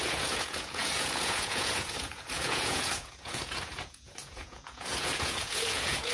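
Plastic poly mailer bag crinkling and tearing as it is pulled open by hand, in irregular bursts with a short lull about halfway through.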